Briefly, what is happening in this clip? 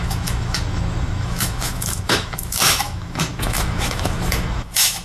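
Kitchen scissors snipping through sheets of dried filefish (jwipo): many crisp snips at an uneven pace, over a faint low hum.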